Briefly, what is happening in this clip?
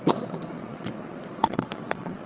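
Handling of a metal snap-off utility knife: a short scraping rustle and clicks from the knife.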